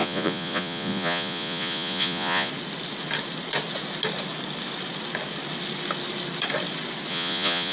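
Meat, onion and carrot frying for plov with a faint steady sizzle, while a utensil stirs them, scraping and clicking sharply against the pot now and then.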